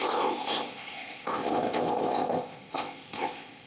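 Metal spatula stirring and scraping chunks of raw banana and potato around a metal pan as they dry-fry in spices, in several scraping passes with a few sharp clicks of metal on metal near the end.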